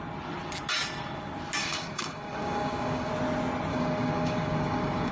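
Three sharp knocks, the loudest about a second in and two more close together about a second later, then an air compressor running steadily with a hum of several held tones that rises a little.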